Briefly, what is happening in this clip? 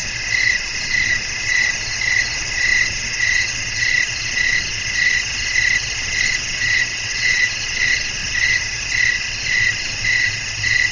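Night chorus of crickets.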